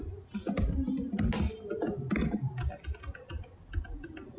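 Computer keyboard typing: a faint run of irregular keystrokes.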